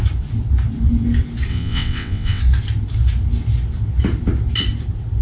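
Light off-camera handling noises: scattered small clicks, taps and rustles of tools being moved, with one sharper click about four and a half seconds in, over a low steady hum.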